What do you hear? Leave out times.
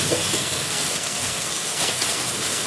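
Chicken curry sizzling steadily in a clay pot on the stove, with a few faint taps.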